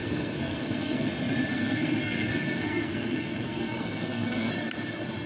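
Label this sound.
passenger train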